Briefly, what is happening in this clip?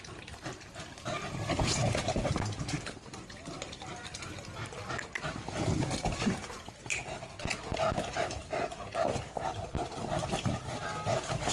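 A Kooikerhondje playing with a hard rubber ball: about ten sharp, separate knocks and clicks as its teeth and paws strike the ball, with the dog's own vocal sounds in between.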